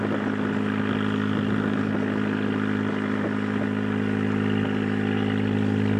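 A fishing boat's 750-horsepower Komatsu diesel engine running steadily, a low even drone through its exhaust.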